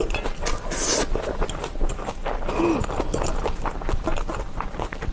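Close-miked chewing of a mouthful of bibimbap made with herring roe and green chilli, with many small wet clicks and crackles. A metal spoon clinks and scrapes against a stainless steel bowl as more is scooped.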